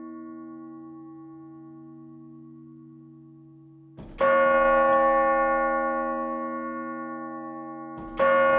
ratingen, kirche peter + paul, dicke märch - ratingen, kirche peter + paul, mittagsglocken
mittagsglocken
soundmap nrw:
social ambiences/ listen to the people - in & outdoor nearfield recordings